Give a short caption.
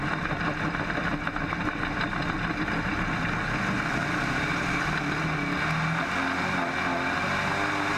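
Dirt-track modified race car's engine heard from inside the cockpit, running loud and steady at low speed.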